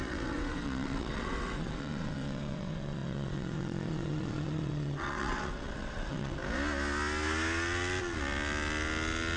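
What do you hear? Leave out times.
Yamaha R3's 321 cc parallel-twin engine through a Leo Vince full-system exhaust, ridden on the road. The exhaust note climbs with the revs and drops back at each gear change, again and again.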